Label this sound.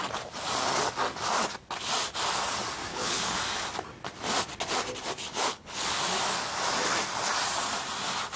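rubbing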